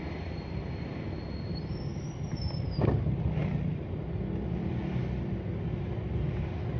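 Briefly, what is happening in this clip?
Steady low rumble of a moving vehicle's engine and road noise, with some wind on the microphone.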